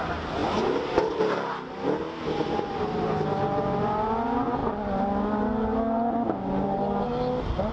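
A car engine accelerating hard through the gears: its pitch climbs steadily, drops suddenly at a gear change about halfway through, climbs again and drops once more near the end.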